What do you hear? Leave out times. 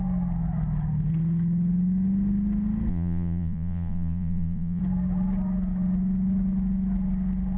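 1992 Chevrolet Corvette's V8 engine heard from inside the open-roofed cabin under hard autocross driving, its pitch rising and falling again and again as the car accelerates and lifts through the course.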